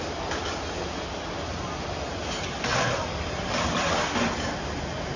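Street food stall ambience: a steady low mechanical hum, with a few brief clatters about two and a half seconds in and again a second or so later.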